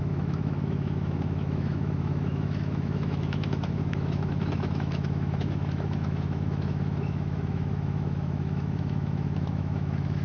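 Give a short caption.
Ride-on miniature railway train running along its track: a steady motor drone with scattered clicks and clatter from the wheels on the rails.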